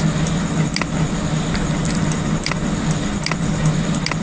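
Four sharp clicks of a computer mouse, unevenly spaced about a second apart, over a faint steady hum, with a short hiss right at the start.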